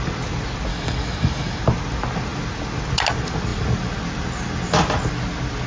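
Light taps of a wooden-handled rubber stamp dabbed on an ink pad, with a sharp double click about halfway through and a softer clatter later.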